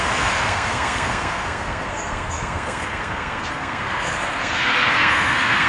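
Road traffic going by: one vehicle passing and fading at the start, another swelling in about four and a half seconds in, over a low rumble. A few faint, high bird chirps sound in the middle.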